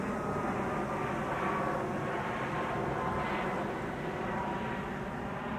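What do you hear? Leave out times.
An aircraft passing over: a rushing engine noise that grows steadily louder, with a thin whine that slowly falls in pitch.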